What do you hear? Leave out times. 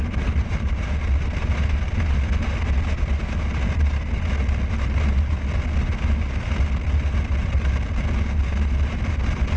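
A vehicle driving on a highway: a heavy low rumble of road and wind noise.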